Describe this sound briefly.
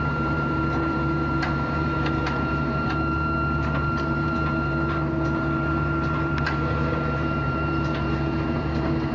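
Purse seiner's engine and deck machinery running with a steady low drone and a constant high whine, with scattered light clicks and knocks.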